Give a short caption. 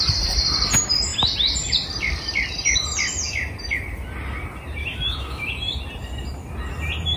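Several small songbirds chirping and singing.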